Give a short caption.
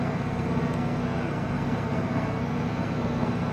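Washing machine running with a steady low hum.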